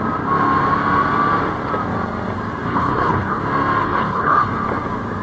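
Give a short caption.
ATV engine running while riding.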